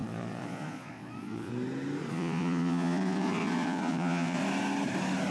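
Lifted Dodge Ram pickup's engine revving up and held at high revs as the truck churns through a mud pond; the revs fall off near the end.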